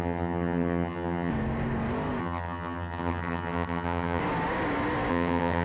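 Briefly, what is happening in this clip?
Dirt late model race car's V8 engine at racing speed, heard from inside the car.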